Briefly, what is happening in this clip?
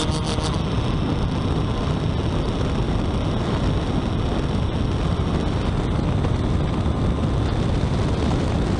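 Steady rush of air over the onboard camera's microphone on an RC foam plane in flight, mixed with the drone of its twin electric motors and propellers.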